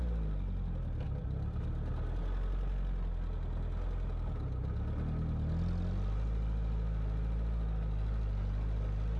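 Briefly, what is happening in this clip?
Sporting trials car engine running under load through a hillside section, its pitch rising and falling repeatedly as the throttle is worked.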